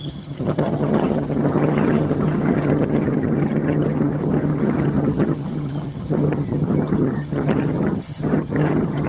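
Wind buffeting the microphone: loud, gusty noise that sets in about half a second in and dips briefly twice near the end.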